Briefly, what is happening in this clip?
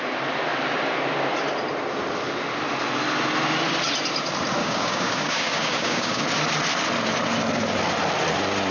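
Gravel rally cars passing at speed, a Subaru Impreza and a Mitsubishi Lancer Evolution among them: the engines rev hard through the gears, with the pitch climbing several times, under a continuous spray of gravel.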